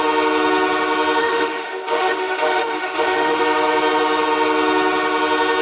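Los Angeles Kings hockey goal horn blowing, a loud steady multi-tone horn chord with reverb added. It sounds in three long blasts with short breaks about two seconds in and about three seconds in.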